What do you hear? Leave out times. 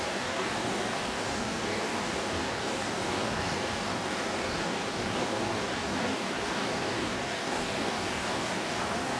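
La Fortuna waterfall pouring down its cliff: a loud, steady rush of falling water.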